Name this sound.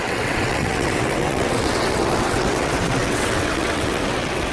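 starling flock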